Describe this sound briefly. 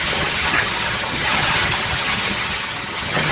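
Steady sizzling of diced onions, peppers and salsa frying on a hot propane flat-top griddle. A couple of short clicks come through.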